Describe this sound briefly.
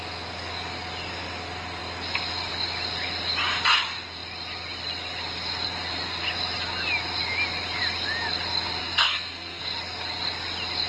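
Steady buzzing of insects with birds chirping now and then, a bush ambience.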